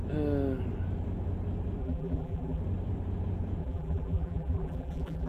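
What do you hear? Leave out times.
Steady low drone of an idling truck engine, heard from inside the cab.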